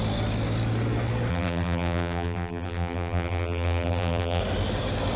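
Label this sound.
ship engine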